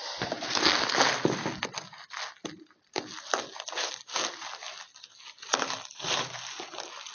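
Bubble-wrap plastic packaging crinkling and rustling as it is cut with scissors and pulled open by hand, in an irregular run of crackles and short snaps.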